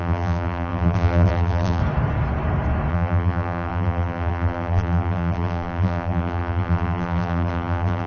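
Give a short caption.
Passenger train running at speed, heard from inside the carriage: a steady rumble of wheels on rails.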